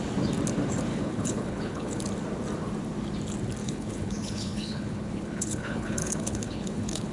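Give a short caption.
Close-miked eating of crispy pata (deep-fried pork knuckle).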